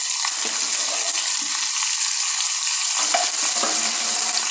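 Minced beef and bell peppers sizzling in a frying pan under freshly poured canned chopped tomatoes: a steady hiss with a few faint clicks.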